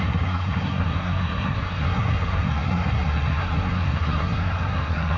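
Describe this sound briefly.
Diesel engine of a Shantui DH17C2 crawler bulldozer running steadily as the dozer pushes dirt, a constant low drone.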